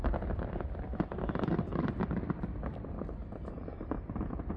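Aerial firework shells bursting into many rapid crackling pops, thickest about two seconds in.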